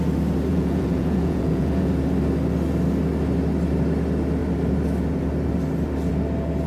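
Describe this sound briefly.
Diesel engine of a Kubota mini excavator running steadily under load, driving a hydraulic auger that bores a post hole in dirt.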